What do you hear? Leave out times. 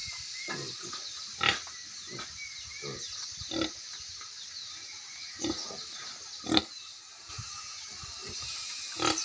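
Young black pigs feeding from a basin: many short, irregular grunts and chewing noises, with a steady high hiss behind them.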